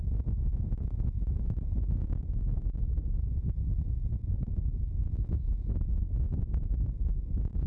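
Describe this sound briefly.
Strong gusty wind buffeting the microphone: a loud, steady low rumble throughout.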